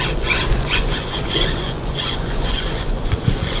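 A spinning reel being cranked hard while a hooked striped bass is reeled in, with squeaky clicks about two to three a second.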